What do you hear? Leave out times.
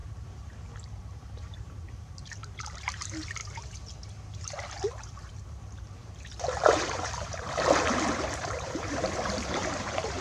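Water splashing and sloshing.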